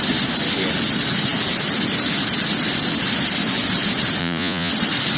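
Steady, loud roar of torrential rain and floodwater rushing down a flooded street.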